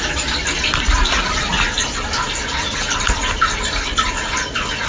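Cat lapping water from a toilet bowl: irregular small wet splashes and ticks, two of them sharper, about a second in and about three seconds in.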